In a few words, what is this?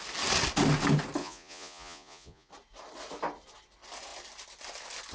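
plastic bag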